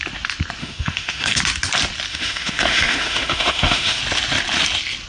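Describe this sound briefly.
Plastic shrink wrap being torn and peeled off a DVD case, crinkling and crackling.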